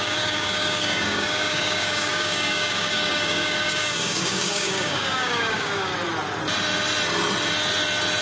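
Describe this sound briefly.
Wood lathe running with a steady motor whine while a hand-held gouge cuts into the spinning wooden spindle, scraping off shavings.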